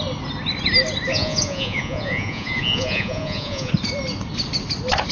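Several birds singing and chirping at once, with many quick high chirps and whistles over a repeated lower, falling call. A single sharp click sounds near the end.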